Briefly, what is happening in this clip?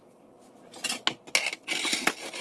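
Kitchen knife striking a cutting board in quick runs of sharp clicks as canned peach halves are chopped into cubes.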